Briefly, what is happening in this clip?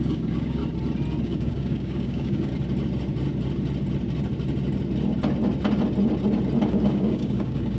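Race car engine heard from inside the cockpit, idling with a steady low rumble.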